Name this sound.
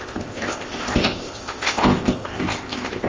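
running water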